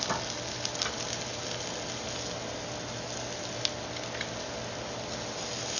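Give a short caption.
Artichoke hearts sizzling as they sauté in a hot skillet, with a few sharp ticks.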